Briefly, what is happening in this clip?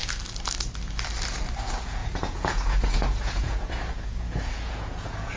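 Dry leaves crackling and crinkling as they are handled and crushed by hand: faint, scattered crisp crackles.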